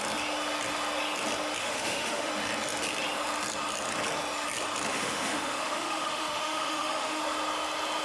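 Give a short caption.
Electric hand mixer running at a steady speed, its twin beaters whipping mascarpone and whipping cream in a ceramic bowl.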